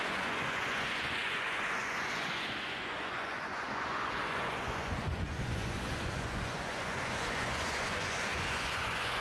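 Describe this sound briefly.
Traffic on a snowy road: vehicles passing one after another, each a slow rise and fall of tyre hiss.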